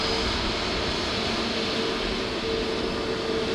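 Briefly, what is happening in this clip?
Jet airliner landing: steady engine noise with a held whine.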